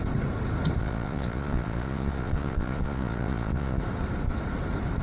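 Light knocks and small clicks of hands handling a small metal crimp terminal and a wire crimping tool, a few scattered taps over a steady background hiss.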